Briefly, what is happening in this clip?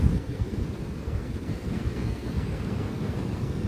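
Steady low rushing of wind buffeting the microphone.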